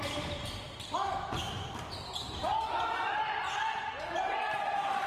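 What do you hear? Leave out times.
A basketball bouncing and being dribbled on a hardwood gym floor during live play, with players' long shouted calls echoing in the hall.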